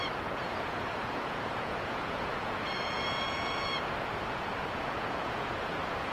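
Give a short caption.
Peregrine falcon calling.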